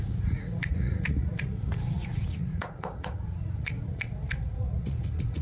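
Sharp finger snaps, nine in all, in three quick groups of three about a second apart, over a steady low hum.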